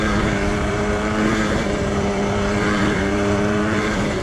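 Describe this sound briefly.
Yamaha DT 125X's two-stroke single-cylinder engine running at fairly steady revs while the bike is ridden, its pitch wavering slightly with the throttle.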